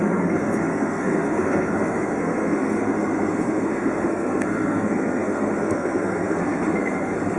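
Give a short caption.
Cabin noise of a Boeing 767 taxiing after landing.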